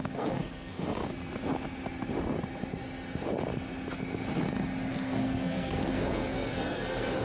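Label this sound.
hair dryer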